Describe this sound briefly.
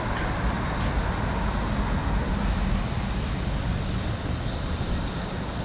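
Street ambience: a steady low rumble of road traffic.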